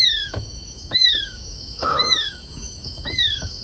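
An unidentified animal calling at night: four short, high notes that rise then fall, about a second apart, over a steady hum of night insects. It is the cry that the listeners take for an animal being bitten.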